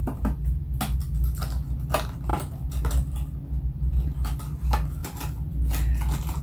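Clear plastic fishing-lure package being handled and worked open: a string of small crinkles, clicks and ticks at uneven spacing.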